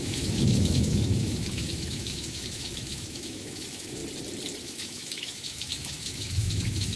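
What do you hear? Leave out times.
Heavy rain falling steadily with a constant hiss, while thunder rumbles in several long low rolls.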